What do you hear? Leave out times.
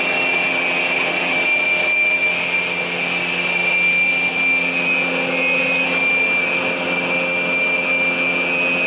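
PAUL K3U800 multi-rip saw running steadily: an even machine hum with a high-pitched whine over it.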